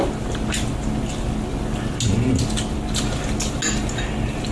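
Chopsticks and a fork clicking against a metal platter and bowls during a meal: scattered sharp clicks a few times a second apart.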